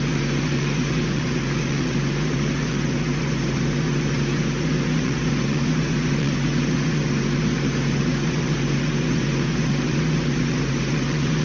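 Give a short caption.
Steady, unchanging hum made of several fixed low tones over a constant hiss.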